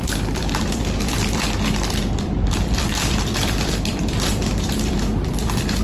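Clear plastic packet crinkling and crackling as it is handled in the hands, in a steady run of small irregular crackles.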